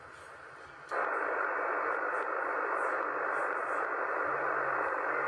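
Hiss from a Yaesu FT-450 transceiver's speaker receiving lower sideband on the 27 MHz CB band. It is faint at first, then cuts in loud and steady about a second in.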